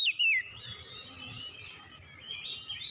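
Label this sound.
magpie-robin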